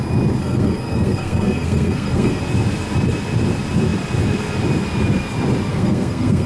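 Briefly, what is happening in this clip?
Car driving slowly over a rough country road, a steady low rumble broken by irregular jolts from the road surface. A faint thin high whine runs through most of it.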